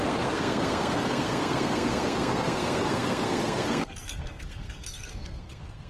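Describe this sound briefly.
A mountain creek rushing and cascading over rocks and logs: a steady, loud wash of whitewater.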